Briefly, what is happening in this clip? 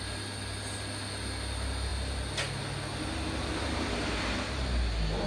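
Brother industrial sewing machine running: a steady motor hum.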